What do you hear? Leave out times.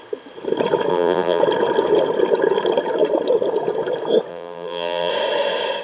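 A scuba diver breathing through a regulator underwater.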